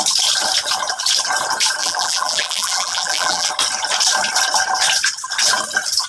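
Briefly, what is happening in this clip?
Tap water running while fish tank accessories are scrubbed with a brush under it, with scrubbing scratches and light clicks of the pieces being handled.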